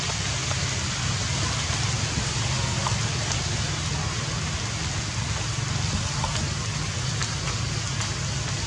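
Steady rain falling through forest foliage, an even hiss with a low rumble beneath it. A few sharp ticks come near the end.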